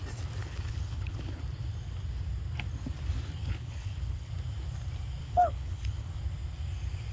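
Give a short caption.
A steady low rumble with four brief, high chirp-like calls spread through it, each a quick rise and fall in pitch, and these calls are the loudest sounds.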